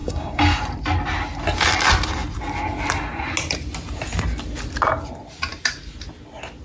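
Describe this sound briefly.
Chef's knife cutting the skin off a pineapple on a wooden cutting board: irregular knocks and clacks of the blade against the board, with a few much louder strikes among them.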